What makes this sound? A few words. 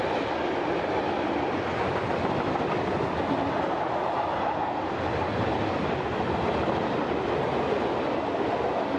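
freight train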